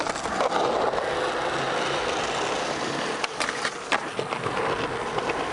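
Skateboard wheels rolling on smooth concrete, a steady rumble. A few sharp clacks come about halfway through as the board pops onto and slides along a concrete ledge.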